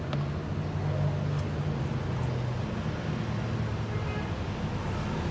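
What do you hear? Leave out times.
Steady low rumble of running vehicle engines and traffic.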